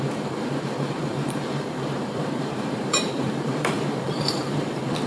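Two sharp clinks of tableware, a fork or dish knocking against a plate or glass, about three and four seconds in, over a steady background hum.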